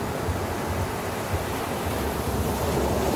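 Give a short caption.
Ocean surf breaking and washing up onto a sandy beach.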